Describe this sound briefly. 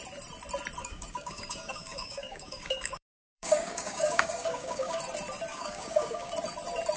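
A flock of sheep on the move, with many sheep bells clanking steadily.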